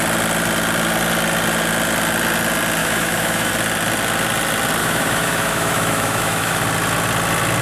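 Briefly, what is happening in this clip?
Kubota compact tractor's small diesel engine running steadily while pulling a harrow through a wet rice field.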